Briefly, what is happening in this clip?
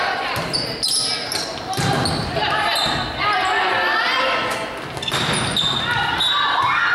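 Volleyball rally in an echoing gymnasium: several sharp smacks of the ball being served, passed and hit, over continual shouting and calling from players and spectators.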